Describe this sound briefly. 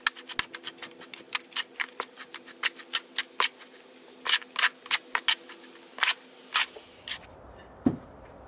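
A mortar hoe scraping and chopping through decomposed-granite soil and white powder in a plastic mortar tub during hand mixing.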